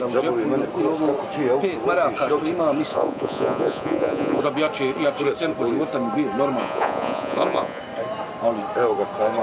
Baščaršija, Sarajevo, Bosnia and Herzegovina - Sarajevo street
September 1996 - Bosnia after war. Recorded on a compact cassette and a big tape recorder !
In the center of Sarajevo and near the Baščaršija, people are happy. Everybody is in streets, drinking mint tea and discussing.
10 September 1996, 10:00